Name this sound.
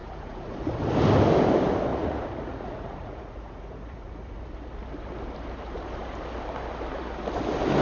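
waves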